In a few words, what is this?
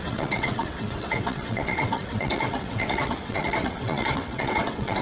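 diesel engine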